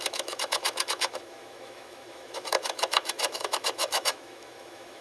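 A small animal scratching and digging inside a wall, in rapid bursts of about ten strokes a second. Two bursts of about a second and a half each, with a pause between, and a third starts near the end.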